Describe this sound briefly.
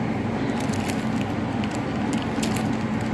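Plastic bag holding an aquarium plant crinkling as it is handled, with scattered small crackles, over a steady low hum.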